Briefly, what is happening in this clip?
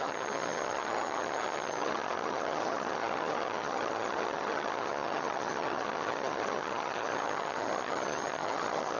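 Onboard sound of an FPV Raptor 1600mm electric pusher plane in flight: a steady rush of propeller and airflow with a high motor whine that wavers up and down in pitch.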